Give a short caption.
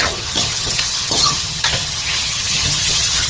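Diced tomatoes sautéing in hot oil with garlic and onion in a metal pan: a steady sizzle, with frequent short scrapes and clinks as a metal spoon-spatula stirs them against the pan.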